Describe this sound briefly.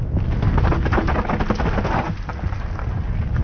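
Wind buffeting a helmet-mounted camera's microphone during a fast mountain-bike descent of a rocky gravel trail, with tyres crunching over loose stones and the bike rattling over rocks.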